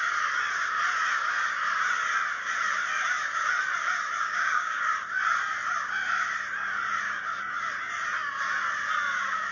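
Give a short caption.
A large flock of crows cawing continuously, many calls overlapping into a steady racket.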